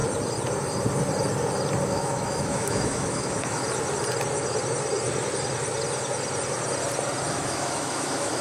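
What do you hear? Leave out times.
Insects chirping steadily over the fading rumble of a freight train moving off into the distance.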